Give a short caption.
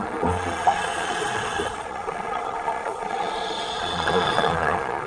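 Scuba diver breathing through a regulator underwater.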